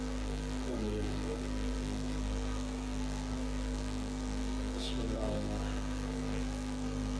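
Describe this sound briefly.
Steady electrical mains hum from the microphone and sound-system chain.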